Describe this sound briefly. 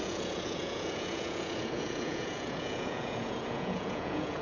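Radio-controlled 1:14 scale model trucks running, a steady mechanical vehicle noise over the background noise of a large hall.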